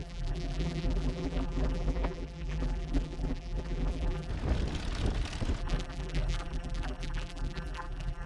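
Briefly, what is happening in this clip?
Wind buffeting a GoPro's microphone on a mountain bike's handlebar, over the crunch of tyres on a rocky dirt trail and the rattle of the bike over small stones.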